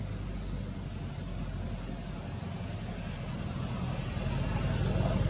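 A steady low engine hum, growing louder near the end.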